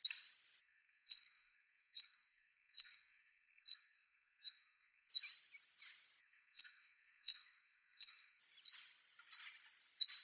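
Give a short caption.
Female black redstart calling.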